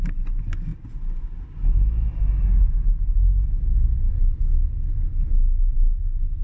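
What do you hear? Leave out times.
Steady low rumble of a car's engine and tyres heard from inside the moving car.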